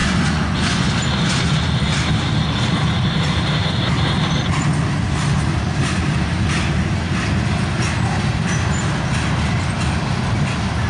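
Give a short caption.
Slow-moving freight cars loaded with slab steel rolling past: a steady low rumble of steel wheels on the rails.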